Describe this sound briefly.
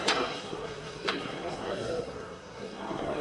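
Sharp metallic clinks from a Smith machine bar being unhooked to start a set of presses.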